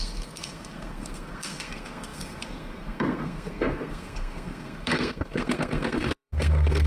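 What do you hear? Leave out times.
Hand tool clicking and tapping on metal fasteners in a bus tail-light mounting hole.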